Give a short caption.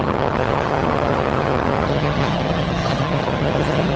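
River water rushing over rock ledges and small rapids, a steady wash of noise.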